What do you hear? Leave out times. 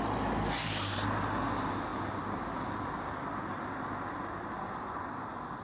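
Steady outdoor rumble of distant traffic.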